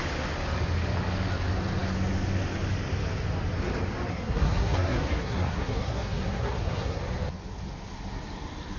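Cars driving past on a rain-soaked street, their tyres hissing on the wet pavement over a steady low engine rumble. The hiss drops away sharply about three-quarters of the way through.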